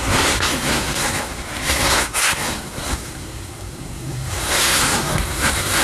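Soft rustling of clothes and movement as someone changes clothes, with a few sharp knocks and brief fabric swishes, the loudest near the end.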